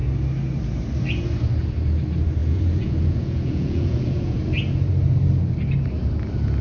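A steady low rumble, with a small bird giving short high chirps about four times.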